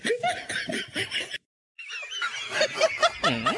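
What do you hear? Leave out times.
Laughter of the kind dubbed onto comedy clips: a run of quick, repeated giggles.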